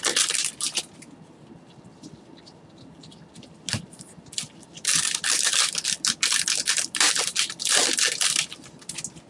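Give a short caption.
Foil trading-card pack wrappers being torn open and crinkled by hand, in four separate bursts of crackling tearing with quiet gaps between.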